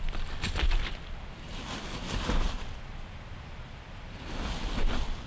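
Wind gusting through the forest canopy in rising and falling swells, with wind rumble on the microphone. There is a brief rustle of leaves or clothing about half a second in.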